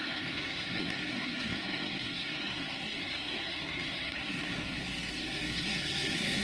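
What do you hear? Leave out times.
Sulzer diesel engine of a CFR 060-DA (LDE2100) diesel-electric locomotive running under power as it approaches, with a high whistling whine from its turbochargers over the engine drone.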